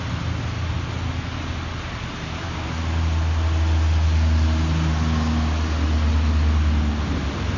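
Rain hissing steadily on a wet street, with motorbike traffic. The low engine hum of a passing motorbike swells about two and a half seconds in and fades near the end.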